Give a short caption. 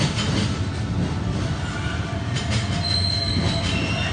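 JR West 223 series and 225 series electric trains pulling slowly into an underground station as they come to a stop.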